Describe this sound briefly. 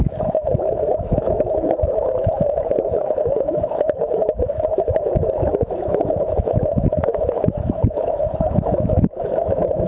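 River current rushing and gurgling over a gravel bed, heard from underwater: a steady, muffled rush with an uneven low rumble beneath it.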